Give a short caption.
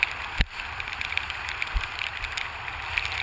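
Steady rush of wind and water with frequent irregular low thuds, from a camera riding with a kitesurfer over choppy water. Rain and spray spatter on the camera's housing.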